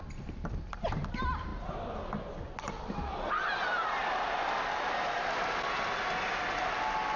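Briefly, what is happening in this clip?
Table tennis rallies: the plastic ball clicking off bats and table in quick exchanges.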